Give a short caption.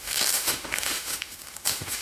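Hands squeezing, pressing and stretching sticky slime mixed with foam beads. It makes dense crackling and small pops in bursts.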